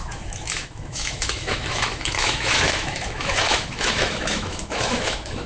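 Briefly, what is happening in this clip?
Small plastic bag crinkling and rustling as it is handled while tiny gold beads are poured out of it, in irregular scratchy rustles.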